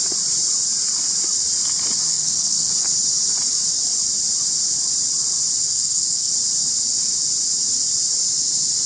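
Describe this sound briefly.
A steady, unbroken high-pitched drone of insects.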